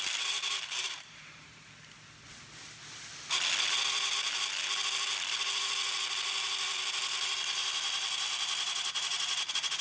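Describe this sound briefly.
14.4-volt cordless drill spinning a piston flycutter through its guide, cutting a valve relief into an aluminum piston of a GM L99 engine.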